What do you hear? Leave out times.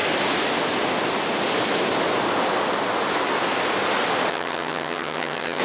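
Ocean surf washing onto a rocky beach: a steady rush of breaking waves that swells and eases slowly.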